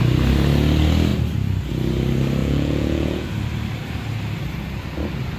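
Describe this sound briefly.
Street traffic.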